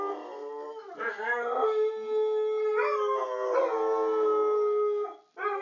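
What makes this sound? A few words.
dog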